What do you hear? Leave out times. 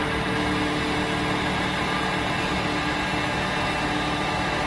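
STL1530 CNC wood lathe turning a wooden blank: a steady motor hum under the hiss of the tool cutting the wood.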